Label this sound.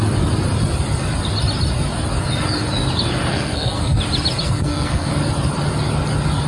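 ambient noise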